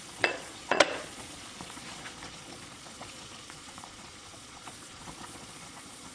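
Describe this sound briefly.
Beef broth at a rolling boil in a stainless steel pot. Scattered clinks of a metal ladle against the pot run through it.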